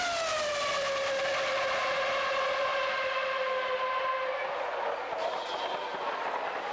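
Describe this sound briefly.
Ferrari Formula 1 car engine running at high revs.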